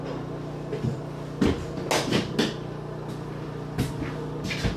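A person handling things at a kitchen counter in a small room: a string of knocks and clatters at uneven moments over a steady low hum.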